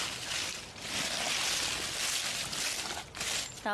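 Strawberry plant leaves rustling and brushing as a hand pushes through them, an uneven rustle that swells and fades.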